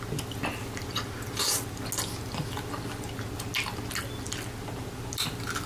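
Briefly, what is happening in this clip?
A person biting into and chewing a fried chicken drumstick up close: soft wet mouth smacks and scattered short clicks.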